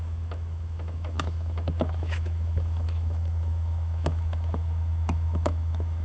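Scattered light plastic clicks and taps from solar panel cable connectors being handled and pushed into an RV roof docking port, the latches clicking as they seat, over a steady low hum.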